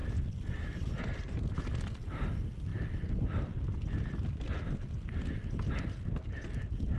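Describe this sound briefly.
Mountain bike riding fast down a dirt trail: tyres rumbling over the ground and the bike rattling and clattering, with a heavy low rumble throughout.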